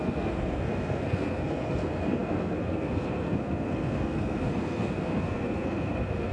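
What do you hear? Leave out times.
A pair of English Electric Class 20 diesel locomotives running under power with their train.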